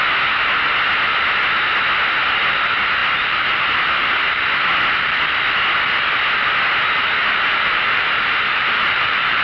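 Small camera drone's propellers and motors heard from its own onboard camera: a loud, steady hiss that holds unchanged throughout.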